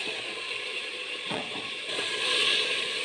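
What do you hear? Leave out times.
Split black gram (mati dal) sizzling steadily in hot oil in a pressure cooker as it is poured in and stirred, with a few knocks of the spoon against the pot.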